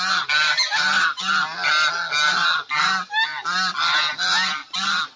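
A flock of white domestic geese honking, short loud calls following one another quickly, two or three a second, with a couple of brief gaps.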